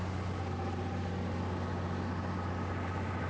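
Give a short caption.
Piston engine and propeller of a single-engine high-wing light aircraft droning steadily in cruise flight, heard inside the cabin.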